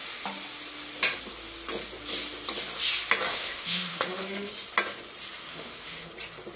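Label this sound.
frying pan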